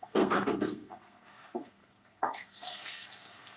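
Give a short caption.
Eggs cracked against a skillet and dropped into the hot pan: a few sharp knocks of shell on metal.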